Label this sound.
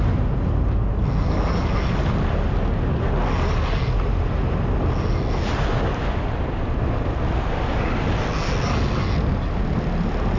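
wind noise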